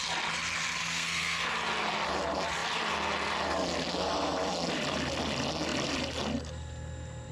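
Kayak thruster motor's propeller churning and splashing water at the surface, a loud rushing and frothing that stops about six seconds in, leaving a low steady hum.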